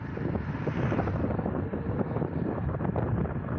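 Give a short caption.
Steady road and engine noise from a moving vehicle, heaviest in the low end.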